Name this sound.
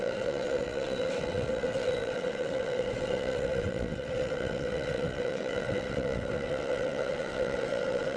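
freight train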